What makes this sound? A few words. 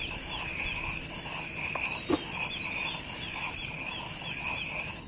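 fishing reel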